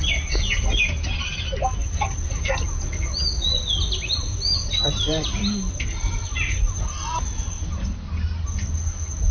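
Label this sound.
birds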